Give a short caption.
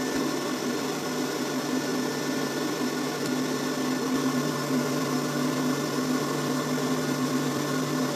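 Homemade electric air blower running steadily, its motor humming and whining under the rush of air out of its pipe, which is holding a plastic ball up in the stream.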